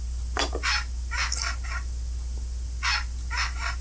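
A toy animal sound puzzle's small speaker playing a recorded horse whinny, set off as the horse piece is pressed into the board. It comes faintly, in several short, hoarse, broken bursts.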